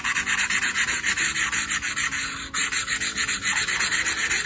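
Felt-tip marker scribbling rapidly back and forth on paper to colour in an area: a quick, even run of scratchy strokes with a brief break about halfway through.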